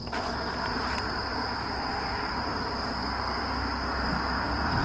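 Night insects trilling steadily at a high pitch, over a rushing, rumbling noise that sets in shortly after the start and grows louder toward the end.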